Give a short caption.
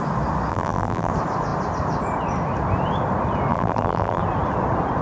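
Steady outdoor background noise with faint birdsong.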